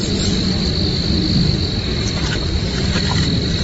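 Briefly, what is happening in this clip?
Steady high-pitched insect trill, holding one constant pitch, over a low rumble, with a few faint clicks now and then.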